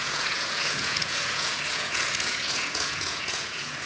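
Audience applauding, starting all at once and easing off near the end.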